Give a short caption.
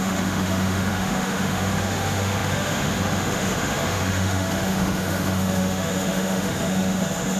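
Kubota DC-70 PLUS rice combine harvester running while it harvests: a steady diesel engine drone under the rush and clatter of its cutting and threshing machinery.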